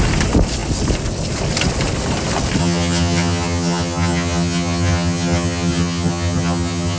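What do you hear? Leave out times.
Chicken plucker spinning freshly scalded chickens while a water hose sprays into it: a steady, watery rushing with frequent irregular knocks.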